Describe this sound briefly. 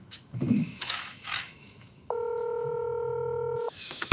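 Landline telephone call being placed: a few handling clicks and rustles.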